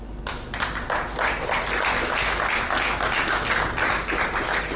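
Audience applauding: a dense patter of handclaps that starts about half a second in and carries on steadily.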